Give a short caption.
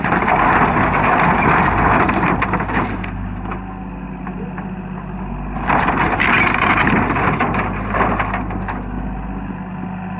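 Hyundai 60 compact excavator's diesel engine running steadily while its bucket tears apart a sheet-metal and wood-framed trailer.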